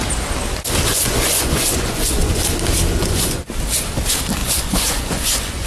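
Footsteps crunching in fresh snow, a quick series of crisp crackles about two or three a second, broken by two brief gaps.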